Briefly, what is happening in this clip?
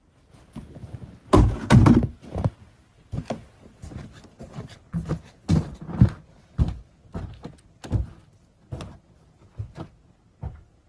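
Winter gear being handled and set down.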